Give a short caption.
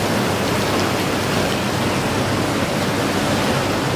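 BW-07 hot tub running its jets, with fountain jets arcing into the pool: a steady rush of churning, splashing water. A faint steady hum lies underneath.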